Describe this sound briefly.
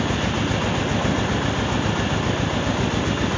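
Engine-driven mobile rice mill running steadily while grain is fed into its hopper: a continuous, even drone of engine and milling machinery.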